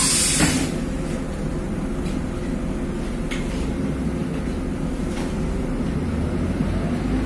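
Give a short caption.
Interior sound of a LiAZ 5292 city bus driving.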